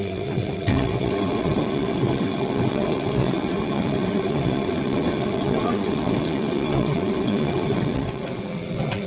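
Bosch WFO2467GB front-loading washing machine tumbling a wet load in its drum, the water sloshing over a steady motor hum, with a sharp click about a second in.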